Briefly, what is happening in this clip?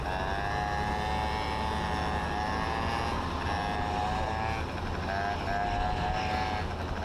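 Yamaha scooter engine running with a wavering pitch at low speed in traffic.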